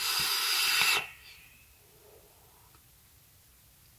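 An inhaled drag on a box-mod vape: about a second of airy hiss as air is drawn through the atomizer, cutting off sharply, then near silence while the vapour is held.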